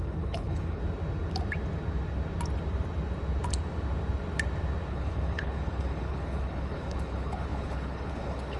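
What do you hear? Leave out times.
Steady low rumbling drone with scattered water drips and small clicks over it, a dark ambient sound bed.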